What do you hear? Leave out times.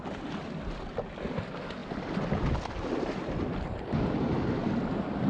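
Sea swell washing over shoreline rocks, with wind buffeting the microphone.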